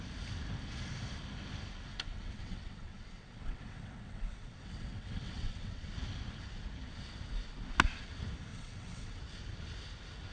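Water rushing and splashing along the hull of a Mirror dinghy sailing fast in a fresh breeze, with wind buffeting the microphone. A small click about two seconds in and a single sharp knock about seven and a half seconds in.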